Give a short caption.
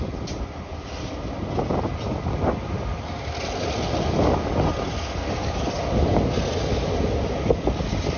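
Two vintage diesel-electric streamliner locomotives, 42107 and 42103, passing close by at the head of a passenger train: the engines run with a dense low rumble, and the wheels clatter over the rails.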